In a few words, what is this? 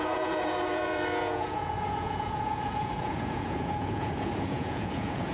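freight train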